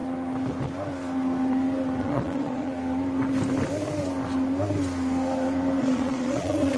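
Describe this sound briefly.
Outboard motor of an inflatable boat running at speed up a river rapid.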